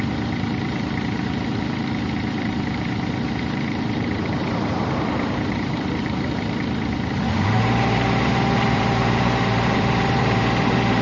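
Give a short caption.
Kubota U-30-5 compact excavator's diesel engine running steadily as the boom and arm are worked.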